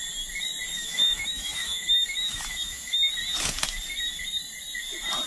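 Night chorus of frogs and insects, a steady high-pitched chirping that goes on throughout, with a short rustle of brush about three and a half seconds in.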